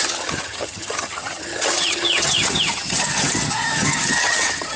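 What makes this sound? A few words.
footsteps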